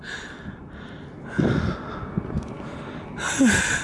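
A person breathing heavily close to the microphone: a few short breaths and exhales, the loudest about three and a half seconds in, a sigh with a brief falling voiced note.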